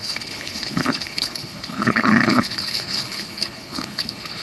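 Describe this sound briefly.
A ewe making short, low-pitched calls to her newborn lamb as she licks it, the soft maternal bleats a ewe uses to bond with a newly born lamb. There are about six calls.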